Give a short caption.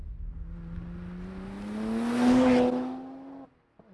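BMW 1M's twin-turbo inline-six engine.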